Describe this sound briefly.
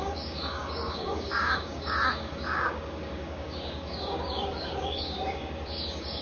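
Small birds chirping in a busy, steady chatter of short falling notes.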